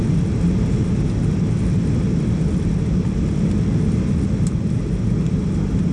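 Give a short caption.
Steady cabin noise inside a Boeing 737-800 airliner during descent: its CFM56-7B jet engines and the rushing airflow heard through the fuselage as a loud, even, low rumble.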